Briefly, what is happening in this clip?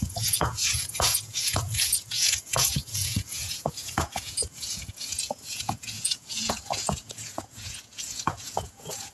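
Stone roller of an ammi grinding stone being worked over fresh leaves, crushing them into paste.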